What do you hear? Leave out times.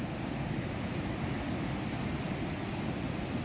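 Heavy sea surf breaking and foaming over black lava rocks: a loud, continuous rush of water, with wind buffeting the microphone.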